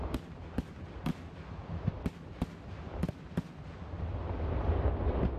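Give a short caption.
Daytime aerial fireworks: a dense, rapid barrage of salute bangs bursting overhead, one report hard on another.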